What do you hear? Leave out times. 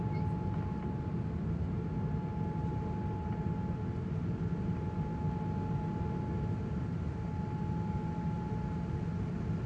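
Boeing 787-9 airliner heard from inside the cabin: a steady jet engine and airflow drone with a constant high whine over it.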